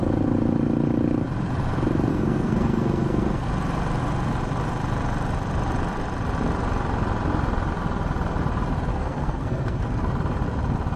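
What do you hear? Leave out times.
Royal Enfield Classic 350's single-cylinder engine running under way at cruising speed, with wind rushing past.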